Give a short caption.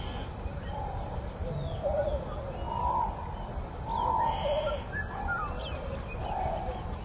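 Outdoor wetland ambience.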